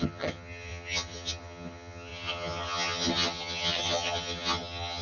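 Sharp knocks of a shovel against a wooden cart loaded with soil. Then a hand pump being worked by its lever, water splashing into a metal bucket, with clanks from the pump, the loudest about four seconds in.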